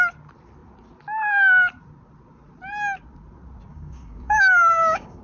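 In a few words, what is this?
cat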